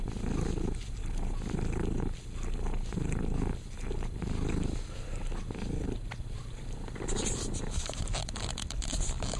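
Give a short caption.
Calico cat purring steadily close to the microphone.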